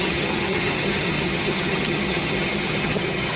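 Steady low hum and hiss, with a few faint light ticks and brief soft rustles of fingers working a sheet of shading film onto a paper comic page.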